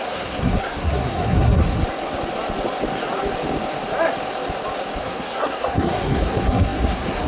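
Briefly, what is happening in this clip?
A mobile crane's engine running steadily, with a constant hum.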